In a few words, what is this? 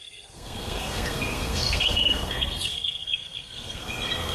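birds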